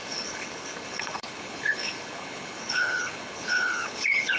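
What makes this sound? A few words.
troupial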